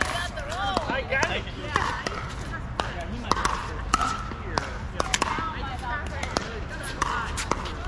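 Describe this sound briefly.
Pickleball paddles striking the plastic ball during rallies: sharp pops at irregular intervals, with voices behind them.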